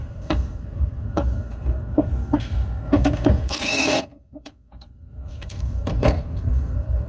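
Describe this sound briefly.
Scattered clicks and knocks of hand tools and hands working on parts in a pickup's engine bay, over low handling rumble on the microphone.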